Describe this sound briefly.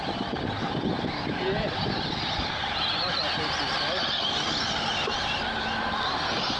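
Electric RC off-road trucks racing on dirt. Their motors whine, rising and falling as they accelerate and brake, over tyre noise, with occasional sharp knocks from landings and hits.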